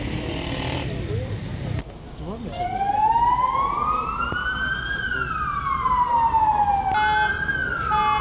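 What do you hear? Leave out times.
Street murmur of a crowd.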